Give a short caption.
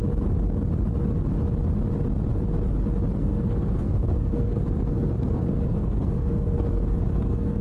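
Airliner cabin noise beside the wing: the jet engines and airflow make a steady, loud roar with one constant hum held over it, unchanging throughout.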